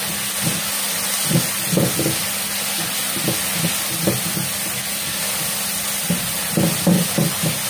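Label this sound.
frying pan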